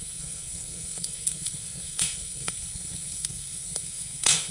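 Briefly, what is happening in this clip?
Wood fire crackling: irregular sharp pops and snaps, a few much louder than the rest, over a low, steady rush of burning flames.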